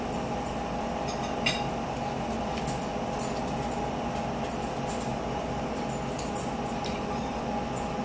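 Metal forks clicking and clinking against plates as people eat, scattered light taps with a sharper one about a second in, over a steady background hum.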